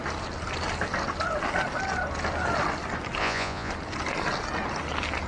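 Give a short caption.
Water sprinkling from a perforated tin can onto freshly tilled soil, a faint steady hiss and patter, wetting the seedbed before the seed is sown.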